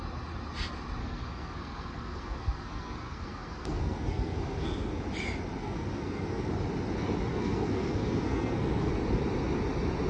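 Ocean surf breaking, with wind rumbling on the microphone: a steady low rush that jumps louder about three and a half seconds in.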